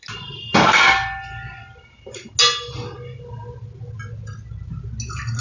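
Two metallic clangs from a large aluminium cooking pot being handled, each ringing on briefly; the first, about a second in, is the louder, and the second, just before the three-second mark, rings longer.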